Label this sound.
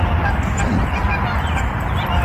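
birds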